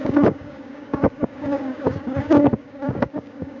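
Honeybees buzzing around an open hive: a steady hum of many bees that swells at moments, with a few sharp clicks.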